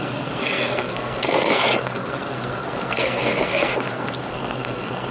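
A person slurping a mouthful of cheese-covered tteokbokki: two loud, hissing slurps about one and a half and three seconds in, with a fainter one about half a second in.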